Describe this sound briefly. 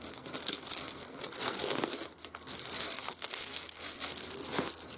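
Clear plastic shrink wrap being torn and peeled off a cardboard game box.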